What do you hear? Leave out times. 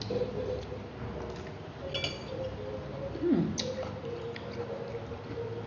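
Chewing on a piece of boiled small bitter gourd with the mouth closed.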